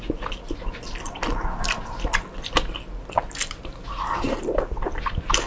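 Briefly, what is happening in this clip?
Close-miked chewing and wet mouth sounds of a person eating braised pork belly: constant small clicks and smacks, with a few louder bites and slurps.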